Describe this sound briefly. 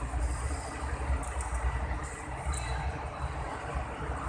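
Steady low rumble with scattered sharp clicks and ticks from hands handling network cables at a server panel.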